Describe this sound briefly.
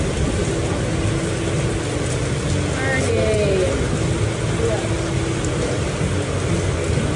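Steady background hiss with faint, indistinct voices.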